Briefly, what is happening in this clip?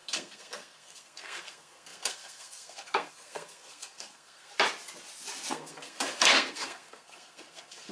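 Plywood cabinet face and doors being fitted into place by hand: irregular wooden knocks, taps and light scraping.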